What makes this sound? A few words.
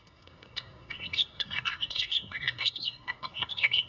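budgie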